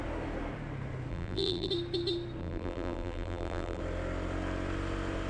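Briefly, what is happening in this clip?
Motorcycle engine running while riding, its pitch rising and falling with throttle and gear changes.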